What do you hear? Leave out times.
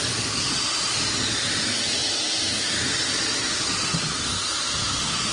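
Shark Navigator Lift-Away Professional upright vacuum cleaner running steadily while it is pushed back and forth across a hardwood floor.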